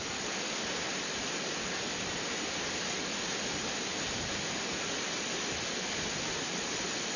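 Weißbach waterfall, an alpine mountain waterfall, pouring over rock ledges close by: a steady, even rushing of falling water.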